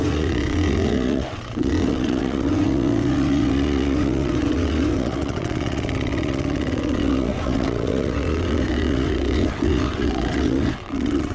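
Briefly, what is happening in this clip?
Enduro dirt bike engine under load on a rough trail, revs rising and falling constantly as the throttle is worked, with brief drops where the throttle is shut off.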